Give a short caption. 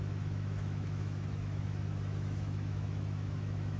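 Steady low electrical or machine hum at an even level.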